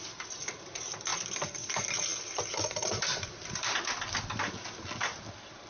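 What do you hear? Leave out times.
Irregular clicks, creaks and rustles of hands bending an air conditioner's insulated copper refrigerant pipes, done gently so the pipe does not kink.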